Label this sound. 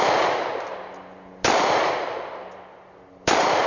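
pistol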